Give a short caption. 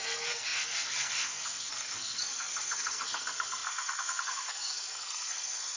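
Outdoor ambience of insects.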